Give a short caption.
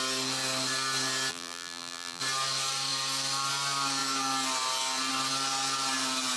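A small corded electric power tool, held against a metal ammo box, runs with a steady motor whine while it grinds or sands the box. Its pitch sags and recovers several times as the tool is pressed harder and eased off.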